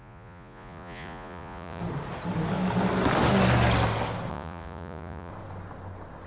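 A van driving past on the road, its engine and tyre noise swelling to a peak about three and a half seconds in and then fading away.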